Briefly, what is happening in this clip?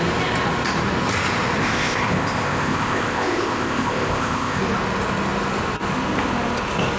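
A steady rumbling background noise with indistinct voices murmuring, and a few faint knocks.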